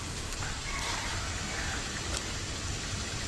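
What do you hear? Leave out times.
Large aluminium pot of water at a rolling boil on a gas burner, a steady rumbling bubble, with a few short knocks as ears of purple corn are dropped into the pot.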